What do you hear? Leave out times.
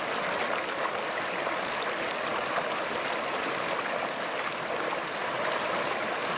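A rocky river's rapids rushing over and around boulders: a steady, unbroken wash of white water.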